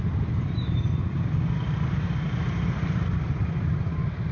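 Several motorbike engines running at low speed close by, a steady low rumble.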